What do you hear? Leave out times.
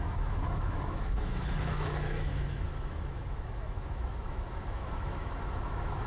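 City traffic ambience.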